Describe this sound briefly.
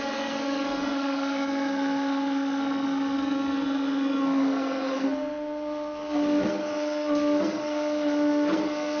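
Hydraulic press pump and motor running under rising load with a steady pitched hum as the ram squeezes a solid steel rod.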